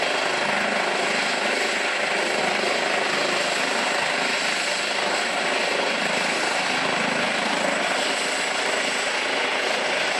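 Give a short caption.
Helicopter running on the helipad before take-off, its turbine engines and turning rotors making a loud, steady noise with a constant high whine.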